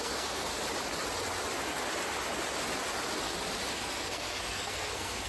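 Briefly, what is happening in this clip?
River water rushing and churning white through a narrow concrete-lined channel: a steady, unbroken rush of flowing water.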